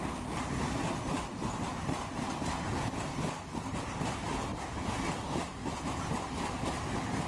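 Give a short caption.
A long train of Eas open freight wagons rolling past: a steady rumble with the clatter of steel wheels on the rails.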